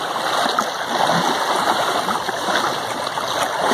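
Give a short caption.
Small waves lapping and splashing against the shore, a steady wash of water.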